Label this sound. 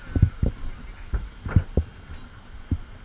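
handling noise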